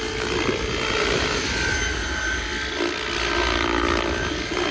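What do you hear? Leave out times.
Electric 800-size SAB Goblin RC helicopter with a three-blade tail rotor in flight: the whine of its rotors and motor rises and falls in pitch as it passes and manoeuvres.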